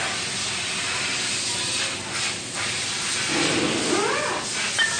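Engine coolant pouring in a steady stream from under the engine and splashing into a drain container, a continuous hiss: the cooling system being drained to replace the water pump.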